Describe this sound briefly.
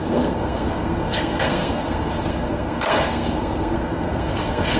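Raw gingerbread dough shapes being set down on a parchment-lined baking tray.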